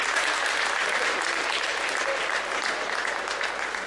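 Audience applause: many hands clapping, slowly dying down.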